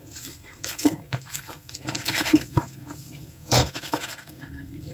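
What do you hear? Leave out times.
Kitchen knife cutting up a raw chicken on a wooden cutting board: scraping and tearing of meat and skin, with several sharp knocks of the blade striking the board.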